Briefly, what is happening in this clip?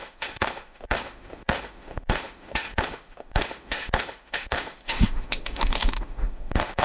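Pistol fired in quick pairs and strings of shots during a USPSA Production-division stage run, dozens of shots with short pauses between positions. Steel targets clang and ring when hit.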